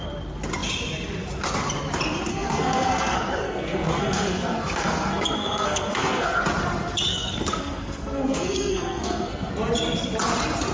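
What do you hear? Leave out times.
Badminton rackets hitting the shuttlecock, sharp irregular clicks, with court shoes squeaking on the sports floor and indistinct voices echoing in a large hall.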